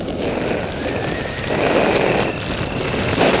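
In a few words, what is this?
wind noise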